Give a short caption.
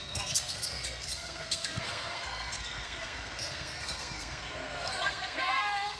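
Basketball bouncing repeatedly on a hardwood gym floor during play, with voices calling out across a large echoing hall.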